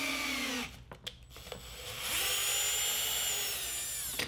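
Cordless drill driving a thread tap into a 3D-printed nylon block; the motor whine drops in pitch as it stops about a second in. After a pause with a few clicks, the drill runs again for about two seconds to back the tap out, then stops.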